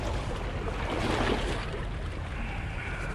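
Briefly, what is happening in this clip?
Small waves washing against the rocks of a rocky shore, with wind rumbling on the microphone.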